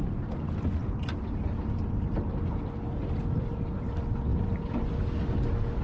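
Choppy river water slapping against a small fishing boat's hull, with wind on the microphone. A faint steady hum comes in about two seconds in.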